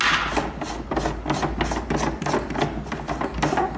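Ridged plastic cap of a water purifier's filter housing being twisted off by hand: an irregular run of short plastic scrapes and clicks, the loudest about a quarter second in.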